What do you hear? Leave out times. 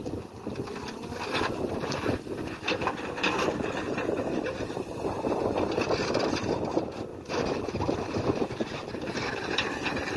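JCB 3CX backhoe loader's diesel engine running under load as the backhoe digs, with frequent sharp clanks and knocks from the bucket and arm working in the soil.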